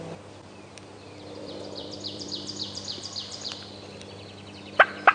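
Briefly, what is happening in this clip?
Wild turkey calling.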